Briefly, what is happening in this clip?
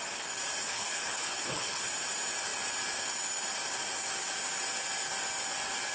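Jet turbine running steadily on the ramp: an even rush with several steady high whine tones on top.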